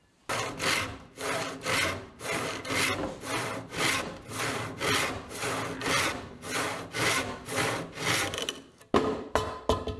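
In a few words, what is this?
hand saw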